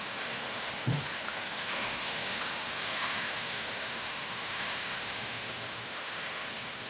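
Raw mutton pieces sizzling steadily in hot oil and browned ginger-garlic paste in a karahi as they are stirred in with a spatula.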